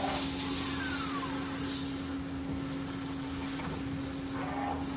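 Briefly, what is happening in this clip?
Okuma LB15 CNC lathe turning a brass part under flowing coolant: a steady machine hum and hiss.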